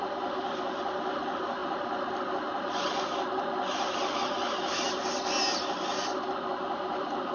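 Small electric motors and gearing of a radio-controlled construction model running steadily: a rough mechanical whir with a few steady whining tones in it.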